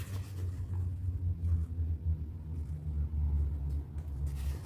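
A steady low rumble throughout, with brief rustles as a doll's satin and lace gown is handled, once at the start and again near the end as the doll is set down.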